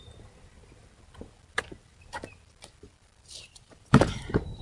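A basketball bouncing once, sharply, on a concrete driveway about three and a half seconds in, followed by a couple of quieter thumps. Before it, only faint scattered taps.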